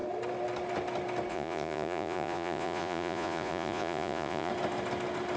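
Budget Brother domestic sewing machine stitching a straight quilting line through a quilt's top, batting and backing: a steady motor hum with rapid, even needle strokes, running smoothly.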